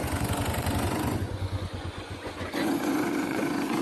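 Motorcycle engine running at low speed with a low, rapid pulsing as the bike rolls slowly. About two-thirds of the way through the sound changes abruptly to a steadier hum.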